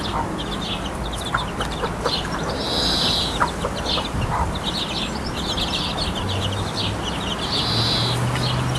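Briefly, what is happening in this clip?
Young chicks peeping, many short high-pitched calls in quick succession with a few longer ones, alongside a mother hen's low clucking.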